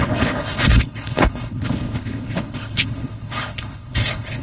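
Phone handling noise as the phone is passed from one hand to the other: rustling against the hand and clothing, with two sharp knocks about a second in.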